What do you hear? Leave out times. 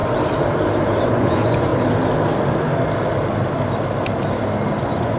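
Steady distant drone of a military hovercraft running at speed across open water.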